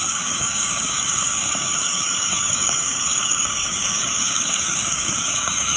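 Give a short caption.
Dental suction tip hissing steadily as it draws air and fluid from the mouth during surgery, with a faint steady tone underneath for most of the time.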